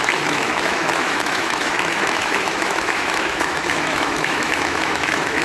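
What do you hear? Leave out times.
Audience applauding steadily, a dense even clapping that holds through the whole stretch, with voices in the crowd beneath it.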